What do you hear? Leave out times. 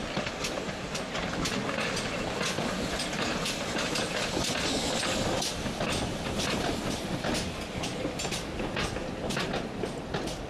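GWR steam tank engine and its auto coaches passing close by, the wheels clicking steadily over the rail joints.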